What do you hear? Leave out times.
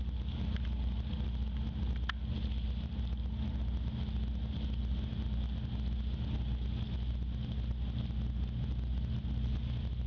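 Steady low drone of a passing tour boat's engine, with wind buffeting the microphone.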